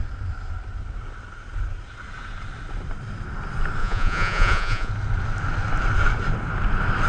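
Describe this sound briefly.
Wind buffeting a head-mounted camera's microphone and skis sliding and scraping over hard-packed groomed snow during a fast telemark descent, with a steady whine underneath.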